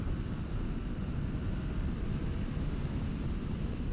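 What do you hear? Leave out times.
Motorcycle on the move at road speed: the engine running under loud, steady wind and road noise.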